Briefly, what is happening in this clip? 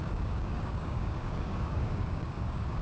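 A car cruising at highway speed: a steady low rumble of road and tyre noise.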